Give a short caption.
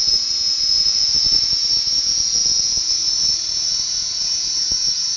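Align T-Rex radio-controlled helicopter hovering: a steady high-pitched whine from its rotor drive.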